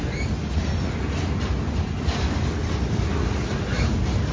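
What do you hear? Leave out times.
Norfolk Southern freight train's gondola cars rolling past: a steady loud rumble of wheels on rail with clacks over the rail joints and brief faint wheel squeals now and then.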